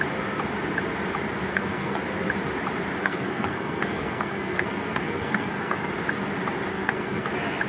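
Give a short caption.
Steady rushing cabin noise inside a car idling at a stop, its engine and heater blower running.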